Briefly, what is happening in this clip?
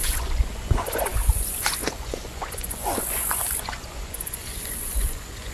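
Shallow creek water sloshing and splashing lightly around a wading person's feet.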